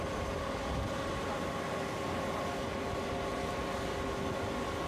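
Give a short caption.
100 HP rubber-tracked tractor running steadily as it pulls its rotary tiller through a flooded, muddy field: a constant engine drone with a few held tones.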